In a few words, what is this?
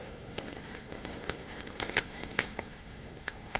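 cellophane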